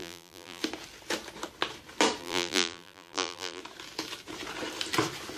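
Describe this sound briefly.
Crinkling and rustling of packaging as a sealed cardboard subscription box is opened, with irregular sharp crackles.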